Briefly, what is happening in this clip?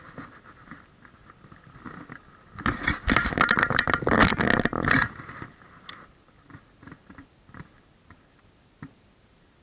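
Scraping and rustling very close to a body-worn camera's microphone.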